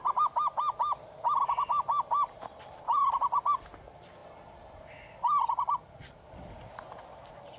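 A bird calling in four quick runs of short rising-and-falling notes, several notes a second, the first run the loudest.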